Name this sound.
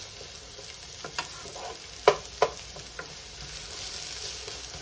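frying onions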